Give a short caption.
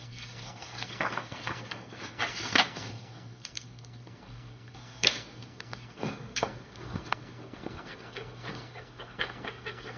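A dog panting, among scattered sharp clicks and knocks.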